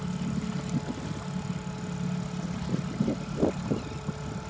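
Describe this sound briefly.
Boat motor running steadily at low speed, a constant low hum.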